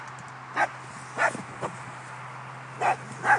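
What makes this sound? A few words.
dog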